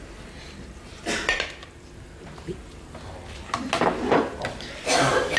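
Crockery and cutlery clinking as food is dished out at a table: a few sharp clinks and knocks about a second in, then a cluster of them from about three and a half seconds in.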